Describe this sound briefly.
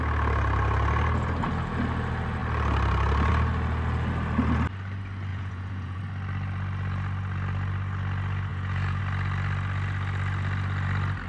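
Swaraj 744 tractor's diesel engine running steadily as it drags a tillage implement through dry soil.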